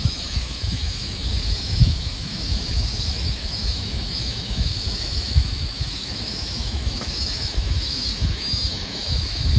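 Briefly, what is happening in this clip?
A steady, high-pitched insect chorus.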